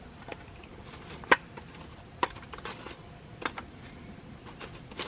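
Sticks and twigs knocking and snapping as they are laid by hand into a small sheet-metal fire box. There are a few sharp knocks, the loudest about one and a half seconds in.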